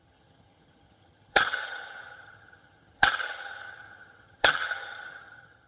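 Three shots from a .380 handgun, about a second and a half apart, each sharp crack trailing off in an echo that fades over a second or so.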